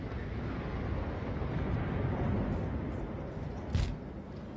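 Low, steady rumble from a drone-strike explosion across the water, with a single sharp crack about three and a half seconds in.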